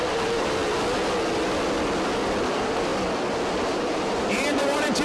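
A pack of 410 winged sprint cars' V8 engines running hard on the dirt oval, a dense, steady engine din with one wavering engine note, as the field comes back to green.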